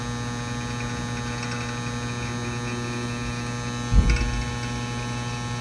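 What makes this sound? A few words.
lamp ballast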